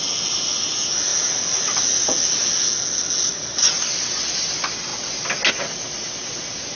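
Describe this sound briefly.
Steady hiss of dental surgical equipment during implant-site drilling with a drill extension.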